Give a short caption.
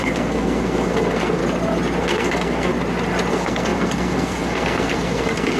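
Running sound of a 15-inch gauge miniature railway heard from a carriage: a steady rumble and rattle of the wheels on the track, with a low hum and scattered clicks over the rail joints.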